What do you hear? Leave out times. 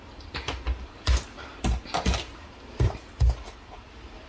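Pokémon trading cards being handled and flipped through: about half a dozen light, sharp clicks and taps at irregular intervals.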